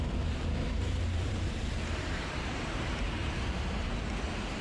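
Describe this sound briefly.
Wind buffeting the body-worn camera's microphone as a low rumble, over the hiss of a rain-wet street.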